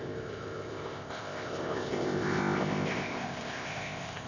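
Mercedes-Benz E 220 d All Terrain's four-cylinder diesel engine running, with its tyres rolling over a stony dirt track, as the car drives past close by: the sound grows to a peak about halfway through, then fades.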